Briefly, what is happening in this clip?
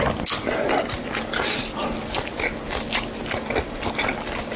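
A person eating: soft chewing clicks.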